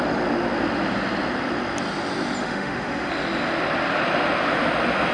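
C-130 Hercules four-engine turboprop running: a steady propeller drone with a deep hum, easing a little midway and growing louder again near the end.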